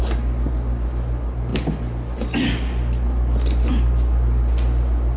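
Light metallic clinks and rattles of small metal parts being handled, half a dozen scattered over a few seconds, the loudest about two and a half seconds in, over a steady low hum.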